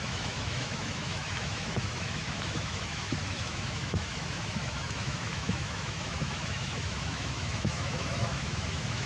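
Light rain falling in a steady hiss, with a few louder single drops striking close by, about one and a half, three and a half and seven and a half seconds in.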